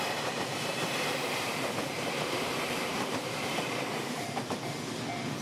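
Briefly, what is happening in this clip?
JR Freight M250 Super Rail Cargo container train passing close by: a steady rumble of wheels on rail.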